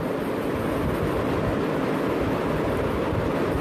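A steady rushing background noise with no distinct events.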